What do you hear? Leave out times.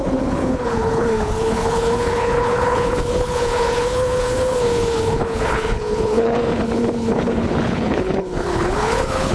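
Six brushless Tiger MN1806 2300 kV motors spinning 5x3 two-blade props on a small hexacopter in flight, recorded onboard.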